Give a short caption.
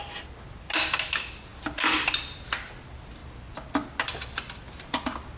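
Hand ratchet with a socket clicking in short runs as 9/16 intake-manifold bolts are loosened.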